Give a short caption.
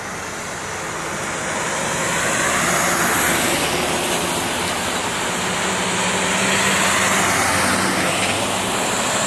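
Heavy Scania V8 truck's diesel engine running as it drives towards and past, with tyre noise.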